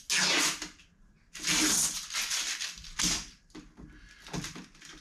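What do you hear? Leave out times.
Hands working at the top of a battery.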